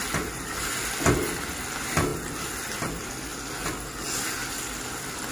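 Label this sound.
frying food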